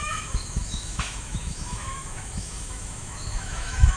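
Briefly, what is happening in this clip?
Woodland ambience.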